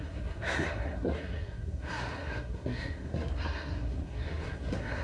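A woman breathing hard from exertion mid-set in a leg workout, with heavy, gasping breaths about once a second and a few soft knocks between them.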